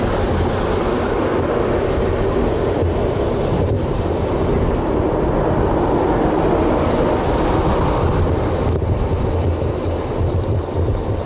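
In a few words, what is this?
wind noise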